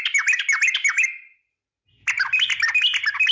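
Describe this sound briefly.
Yellow-vented bulbul (trucuk) singing loudly.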